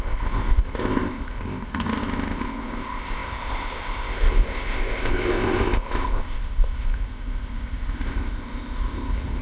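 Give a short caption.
Motorcycle riding over an unpaved desert track.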